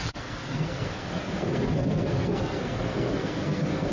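Rolling thunder from a thunderstorm: a low rumble that swells about one and a half seconds in and keeps rolling.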